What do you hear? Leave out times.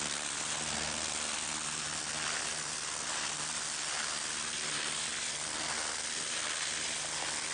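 High-pressure water jet blasting into garden soil, loosening the dirt and washing out weeds, with an engine running steadily underneath.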